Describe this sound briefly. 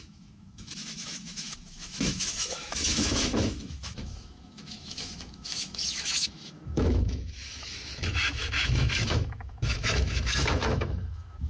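A hand saw cutting through a pink one-inch extruded-polystyrene foam insulation board, a rasping rub with each stroke, in several runs of back-and-forth strokes.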